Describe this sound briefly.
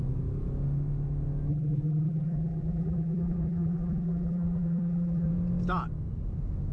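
Inside a Honda Clarity accelerating hard from a standstill in EV mode.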